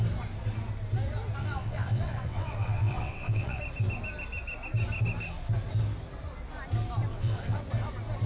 內湖區港富里, Taipei City - Traditional Festivals
Traditional Festivals, Distance came the sound of fireworks, Traffic Sound
Please turn up the volume a little. Binaural recordings, Sony PCM D100+ Soundman OKM II